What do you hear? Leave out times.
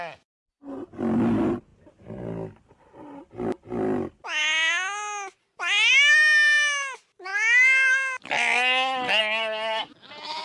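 Sheep and lambs bleating: a string of high, wavering bleats, each falling in pitch.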